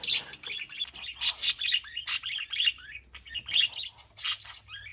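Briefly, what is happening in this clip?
Kitchen knife cutting raw lamb on a wooden cutting board, with scattered sharp taps of the blade against the board. Small birds chirp in the background.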